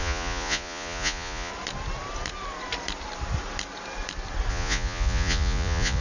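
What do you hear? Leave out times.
Rifle shots at a range.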